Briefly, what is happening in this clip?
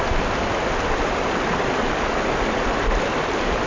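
Shallow, rocky mountain river flowing over stones, a steady rush and babble of water. A few brief low bumps come through now and then.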